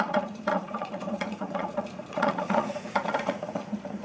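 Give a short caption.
Blue plastic exercise wheel spinning with several white-footed mice running in it at once: a continuous, uneven clicking and rattling of the wheel, mixed with the patter of small feet.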